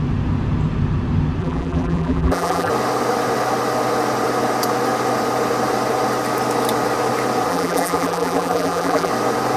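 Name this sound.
machine hum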